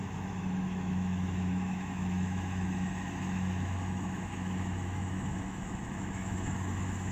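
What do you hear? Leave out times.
Kubota combine harvester running steadily as it cuts and threshes rice, a constant low engine hum under a broad mechanical noise.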